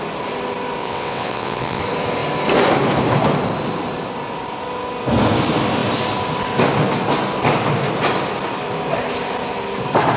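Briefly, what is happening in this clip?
A sheet-steel roll forming production line running.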